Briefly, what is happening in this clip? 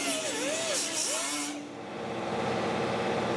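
Handheld pneumatic die grinder running steadily while it enlarges a drilled hole in sheet steel.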